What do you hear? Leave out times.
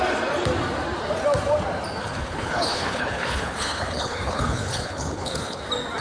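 Basketball game in a gymnasium: a basketball bouncing on the hardwood floor amid crowd voices, the sound echoing in the large hall.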